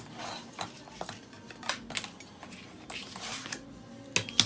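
Sheet of pattern paper rustling and sliding over a wooden worktable as it is handled, with two sharp clicks close together near the end as a brass circle template is set down on it.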